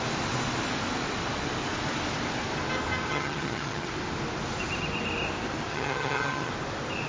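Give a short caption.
Steady city street traffic noise from cars and scooters.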